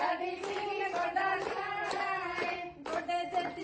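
A group of women singing together while clapping their hands in time, the claps sharp against the held sung notes. The singing and clapping break off briefly about three seconds in, then carry on.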